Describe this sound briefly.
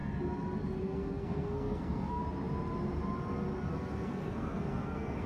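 Electric metro train accelerating, heard from inside the car.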